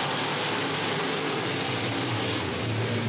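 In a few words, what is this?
race car engine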